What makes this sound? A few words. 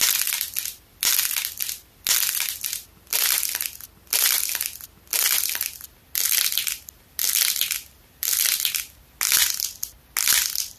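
clay cracking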